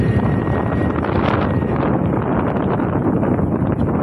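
Wind buffeting the microphone on a moving motorcycle, over steady engine and road noise.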